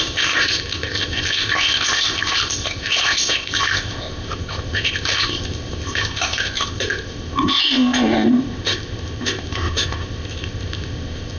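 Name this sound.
baby monkey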